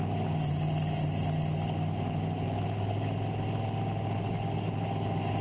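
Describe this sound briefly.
WISSOTA Street Stock race car's V8 engine running hard under racing load, heard loud from inside the cockpit.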